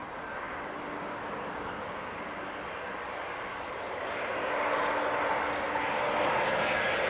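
Twin-engined Embraer E-Jet airliner on final approach with gear down, its turbofan engines making a steady rushing jet noise that grows louder from about halfway as it closes in.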